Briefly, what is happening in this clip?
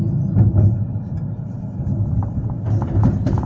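Inside a moving 71-911 tram.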